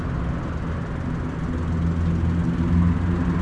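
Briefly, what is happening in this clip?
City road traffic passing along a street.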